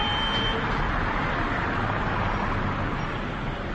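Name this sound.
car horn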